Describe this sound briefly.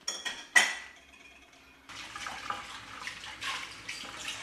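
Kitchen tap running into a stainless steel sink while glasses are washed by hand, with glass clinking and knocking.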